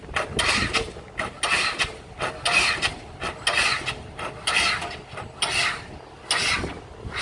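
Guided-rod diesel pile hammer pounding steadily, about two strokes a second.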